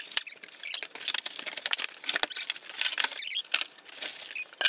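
Cardboard box and foam packing rustling, scraping and crinkling in quick irregular clicks as a kerosene heater is pulled out of its shipping carton.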